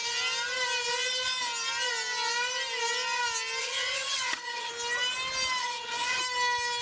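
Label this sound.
model airplane engine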